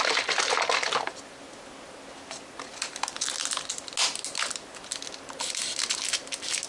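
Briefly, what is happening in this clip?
Packaging of a plastic cup drink crinkling and tearing as its foil lid is peeled off.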